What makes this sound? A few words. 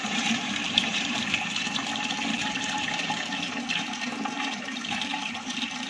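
water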